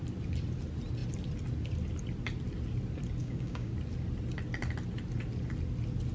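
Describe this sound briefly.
Cats chewing and licking soft raw meat, a scatter of small wet clicks and smacks, over a steady low rumble.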